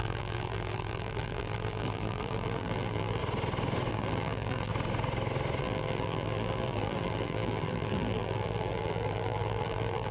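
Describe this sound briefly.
Coleman CC100X mini bike's 99cc single-cylinder four-stroke engine running steadily while being ridden. Its pitch wavers up and down a little with the throttle.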